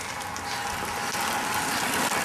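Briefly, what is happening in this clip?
Two road bicycles passing close by.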